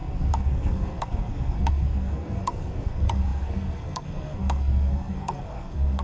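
Frescobol rally: Fastball paddles striking a Penn ball back and forth in an even rhythm, about ten sharp hits, one every two-thirds of a second.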